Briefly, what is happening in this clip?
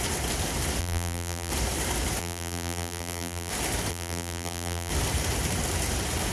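Heavy rain falling steadily, with low thunder rumbling under it.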